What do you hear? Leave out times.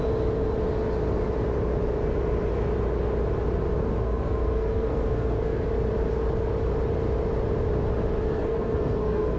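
Jeep Renegade driving at a steady pace: continuous engine and tyre rumble with a steady droning hum.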